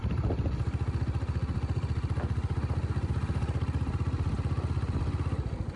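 Motorcycle engine running steadily while under way, a fast, even low pulsing throughout, with some clatter from the rough dirt road.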